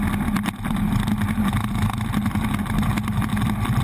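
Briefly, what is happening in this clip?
Motorcycle engine running steadily while riding, mixed with loud wind and road noise on the handlebar-mounted camera.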